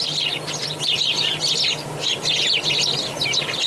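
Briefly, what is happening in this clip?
Many small songbirds chirping and twittering in a dense, rapid chatter throughout, over a steady low hum.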